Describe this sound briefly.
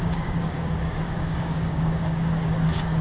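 Airliner cockpit noise during taxi: steady engine and air-conditioning hum.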